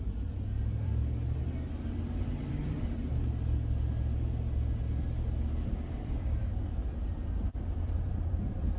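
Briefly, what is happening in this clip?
Car driving: steady low engine and road rumble.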